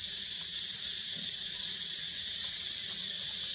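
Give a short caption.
Steady, high-pitched chorus of forest insects.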